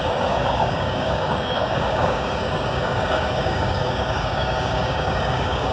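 Empty covered hopper grain cars rolling past, a steady noise of steel wheels running on rail.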